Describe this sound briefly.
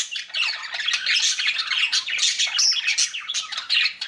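Budgerigars chirping and warbling in a continuous stream of quick chirps and chatter.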